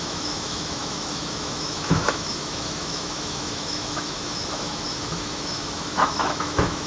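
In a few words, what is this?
wire twisting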